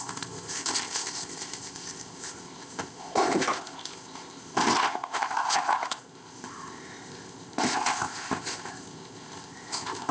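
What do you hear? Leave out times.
Magic: The Gathering trading cards being gathered up and slid across a tabletop by hand: a few short bursts of scraping and tapping.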